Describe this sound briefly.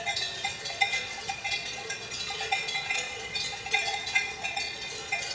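Swiss cowbells worn by a grazing herd of cows, clanking irregularly and overlapping as the animals move their heads while grazing.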